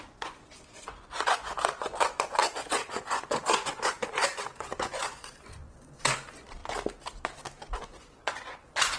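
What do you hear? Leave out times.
Paper water cartons being cut open and pulled apart by hand.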